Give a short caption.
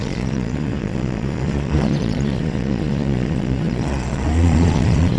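JCB 4CX backhoe loader's diesel engine running steadily as the rear backhoe arm digs and shifts earth. A few sharp knocks from the bucket and arm stand out.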